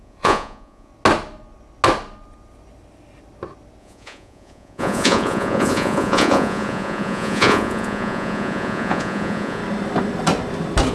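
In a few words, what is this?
baking pan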